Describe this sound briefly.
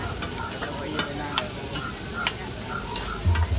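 Food sizzling on a hot flat griddle while metal spatulas clack and scrape against it as noodles are stir-fried.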